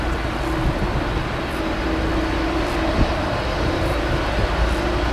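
Delta Boeing 767-300ER's twin jet engines at taxi power as the airliner rolls past: a steady rush with a constant droning tone and low rumble.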